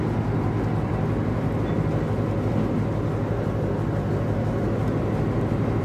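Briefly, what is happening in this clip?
Steady low drone of a fishing boat's engine running, even throughout.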